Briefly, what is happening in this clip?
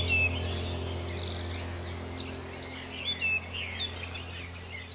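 Background track of birds chirping over a low steady drone.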